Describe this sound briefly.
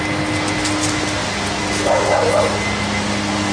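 Dogs barking during rough play-wrestling.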